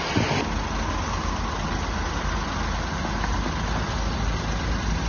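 Steady low rumble of vehicle engines with road traffic noise.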